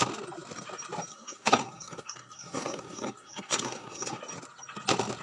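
Empty plastic bottles and scrap clattering and crinkling as they are handled and sorted by hand, with a few sharp knocks.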